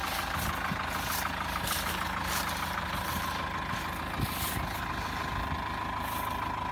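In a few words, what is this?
diesel engine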